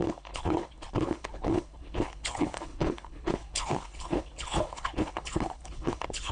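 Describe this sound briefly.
A person biting and chewing chunks of soft white ice, close to a clip-on microphone.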